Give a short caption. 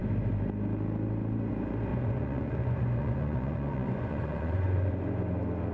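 A Super Decathlon's four-cylinder Lycoming engine and propeller running loud and steady, heard inside the cabin.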